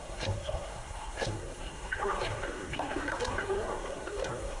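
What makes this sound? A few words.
clock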